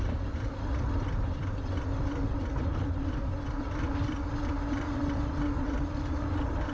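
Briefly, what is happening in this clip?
Wind rushing over the microphone of a moving electric bike, a heavy low rumble, with a steady hum from the e-bike's hub motor and tyre noise on pavement.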